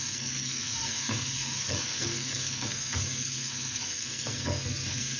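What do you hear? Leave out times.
Chopped onions sizzling steadily in olive oil and butter in a small frying pan as they are sautéed until golden, with scattered scrapes and taps of a wooden spatula stirring them against the pan.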